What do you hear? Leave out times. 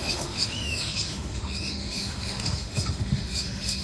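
A motor vehicle's engine hum swells and fades, like a vehicle passing.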